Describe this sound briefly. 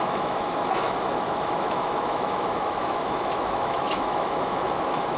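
A propane camp stove burner and an induction cooktop running side by side: a steady rushing noise with a faint steady tone through it, as two mugs of water heat but are not yet boiling.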